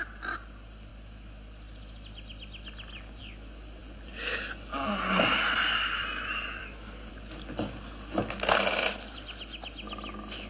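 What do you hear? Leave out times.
A sleeping man snoring.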